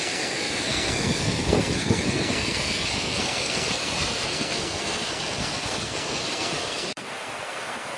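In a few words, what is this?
wind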